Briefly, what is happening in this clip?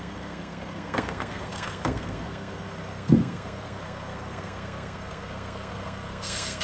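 Front-loader garbage truck's diesel engine idling at the curb while a plastic trash bin is knocked against its carry can a few times.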